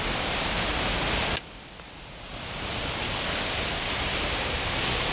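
Waterfall in full winter flow: a loud, steady rushing of falling water. It drops suddenly a little under one and a half seconds in and swells back over the next second.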